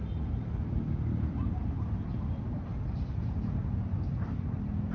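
Steady low rumble of outdoor city noise, with faint distant voices.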